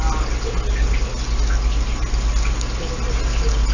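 Low steady background hum with a faint hiss and a few faint small ticks.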